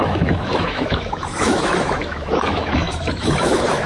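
Kayak paddle strokes splashing through choppy water, a stroke about once a second, over a low rumble of wind on the microphone.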